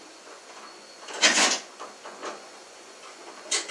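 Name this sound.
hand tool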